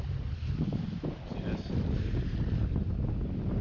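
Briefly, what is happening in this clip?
Strong wind buffeting the microphone in a steady low rumble, over the wash of choppy waves against a small fishing boat's hull.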